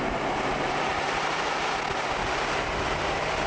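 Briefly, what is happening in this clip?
Alfa Romeo Stelvio's 2.0-litre turbocharged four-cylinder engine under way, heard from outside the car with tyre roar on the road and wind on the microphone. The sound is steady.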